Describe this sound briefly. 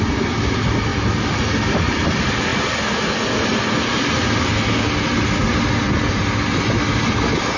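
New Holland CR10.90 combine's 15.9-litre diesel engine running under load while harvesting wheat, a steady drone mixed with the noise of its threshing machinery.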